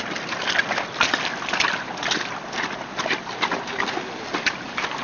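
Irregular splashing and squelching of bare feet wading through shallow water and wet mud.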